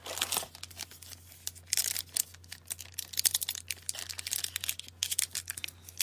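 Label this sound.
foil wrapper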